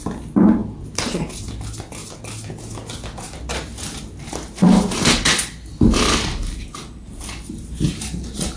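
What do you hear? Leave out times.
A deck of oracle cards being shuffled by hand.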